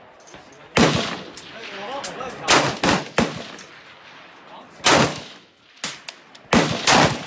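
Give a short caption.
Rifle fire from a Smith & Wesson M&P15 Sport II AR-15 in 5.56 mm.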